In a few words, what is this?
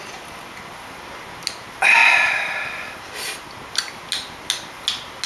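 human voice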